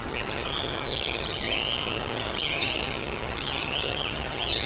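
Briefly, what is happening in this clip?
A continuous chorus of songbirds singing, with many overlapping chirps and trills, over a steady low background hiss.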